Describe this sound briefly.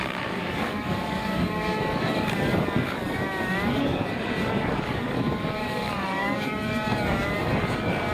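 A large radio-controlled helicopter (Wiplash Gasser) flying aerobatics, its gasoline engine and main rotor running steadily. The engine's pitch swoops down and back up a couple of times as the model manoeuvres.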